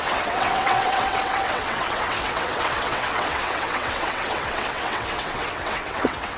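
Audience applauding: dense, steady clapping that thins a little near the end.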